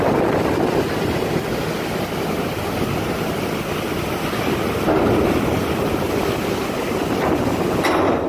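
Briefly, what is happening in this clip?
Steady rush of river water pouring through the dam gate below a jammed barge.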